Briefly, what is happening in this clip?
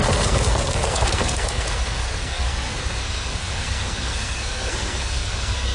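A flock of fifteen racing pigeons bursting out of an opened release crate.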